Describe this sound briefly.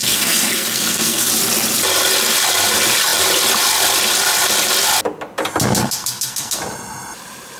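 Kitchen faucet running into a stainless steel sink as vegetables are rinsed under the stream: a steady loud rush of water in three stretches.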